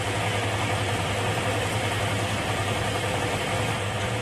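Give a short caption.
Steady low hum with a faint hiss behind it, even throughout and with no distinct events: workshop background noise.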